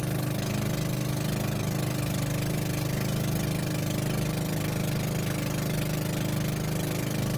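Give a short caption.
Boat engine running steadily at a constant speed, an even hum with no change in pitch.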